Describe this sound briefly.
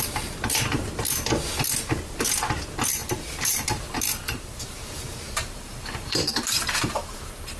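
Hand ratchet wrench clicking in short, irregular bursts while screws are backed out of a Stihl SR 420 blower's two-stroke engine during teardown, with metal parts clinking on the bench.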